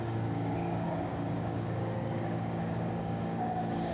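Subway train standing at the platform, a steady hum of several held tones over the rumble of the station.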